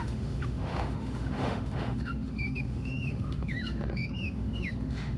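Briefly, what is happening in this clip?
Maltese puppy whimpering in many short, high squeaks over a steady low hum.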